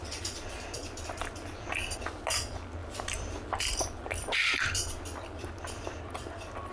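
Close-miked eating sounds of a person eating rice and mutton fat curry by hand: wet chewing and lip smacks in irregular clicks, the loudest just before four and a half seconds in, then quieter toward the end.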